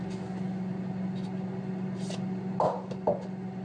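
Steady low hum of a refrigerator running, with two sharp knocks about half a second apart near the end, the first louder.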